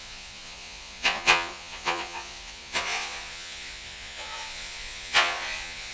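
Sliced vegetables sizzling in oil on a hot Blackstone flat-top griddle as they are tossed with two steel spatulas, with about five sharp metal clanks and scrapes of the spatulas on the griddle's steel plate. The loudest clanks come a little past a second in and again past five seconds.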